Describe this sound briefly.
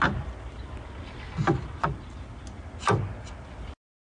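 Hand tools and wooden fittings being set into and taken from the racks of a wooden tool cabinet.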